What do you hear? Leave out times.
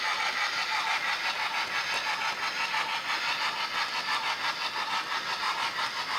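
Locomotive engine sound from a Hornby model train's DCC sound decoder, played through its small onboard speaker so it is thin with almost no bass.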